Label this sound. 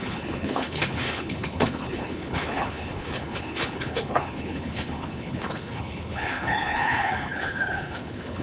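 rooster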